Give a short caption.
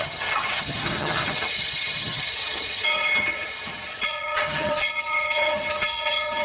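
Tweetsie Railroad steam locomotive No. 190 standing with steam up.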